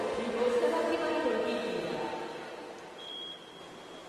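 A person's voice, echoing as in a large hall, fades away about two and a half seconds in, leaving a quiet hush. A faint, thin steady high tone sounds near the end.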